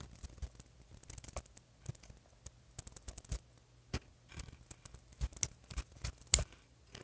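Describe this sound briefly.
Hands handling the small plastic pieces of a Lotta Looks doll while swapping its look.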